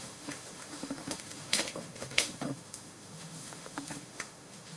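A cat chewing a mouse: irregular crunches and clicks of its teeth, the loudest cluster a little before halfway through.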